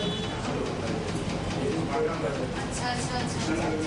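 Indistinct, overlapping talk from several people around a meeting table, over a steady low rumble.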